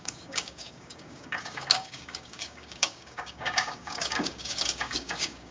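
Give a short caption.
Fan frame and wire fan clips clicking and scraping against the aluminium fin stack of a Noctua NH-D15S CPU cooler as the fan is clipped onto it: many small, irregular clicks and light metallic rattles.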